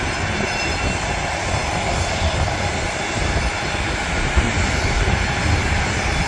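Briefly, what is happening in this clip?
Steady rumble and hiss of airport ramp noise from parked jets and ground service equipment, with wind gusting on the microphone.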